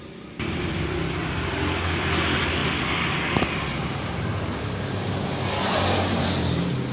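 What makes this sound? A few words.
vehicle engine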